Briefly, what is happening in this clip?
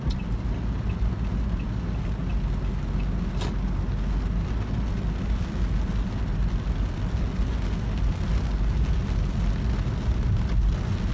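A car driving through rain, heard from inside the cabin: a steady low road-and-engine noise with rain hissing on the glass and body.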